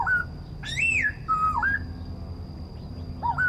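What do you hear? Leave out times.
Black-throated laughingthrush singing.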